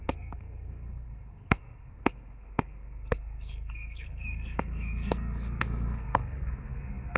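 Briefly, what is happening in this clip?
A hard-shelled ripe bael fruit struck again and again against brick steps to crack it open.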